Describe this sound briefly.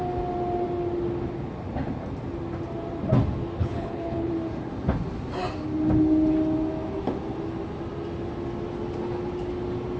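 Fukuoka City Subway 2000 series train running through a tunnel, heard from inside the car as a steady rumble.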